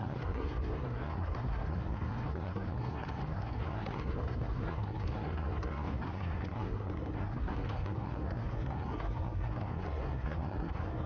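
Steady, heavy wind rush on the microphone of an electric scooter ridden at about 75 km/h, a low rumble that never lets up.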